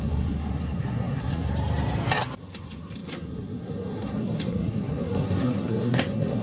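Thin steel sheet for a silencer shell being bent into a curve by hand, giving a few sharp metallic clanks, the loudest a little under two and a half seconds in. Under it runs a steady low engine drone from a running vehicle, which drops in level just after the loudest clank.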